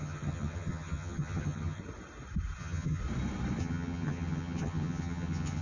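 Soft low thumps of hands and utensils handled close to the microphone, with a few faint light ticks in the second half, over a steady low hum.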